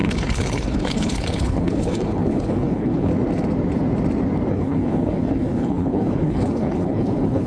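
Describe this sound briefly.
Jet airliner's engines and rolling rumble heard inside the passenger cabin as the plane moves along a wet runway: a steady loud drone.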